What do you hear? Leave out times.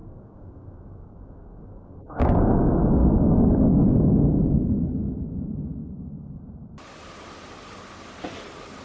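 An air rifle shot with a .22 pellet.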